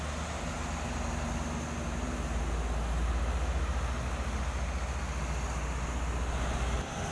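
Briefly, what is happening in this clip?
Diesel engines of road-construction trucks and paving machines running.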